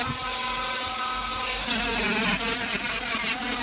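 Oscillating multi-tool with a saw blade buzzing steadily as it cuts and scrapes out the cracks in an old oak log.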